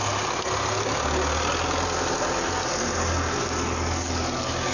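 Belarus MTZ-510 tractor's diesel engine running steadily with a low drone, its pitch settling lower about a second in.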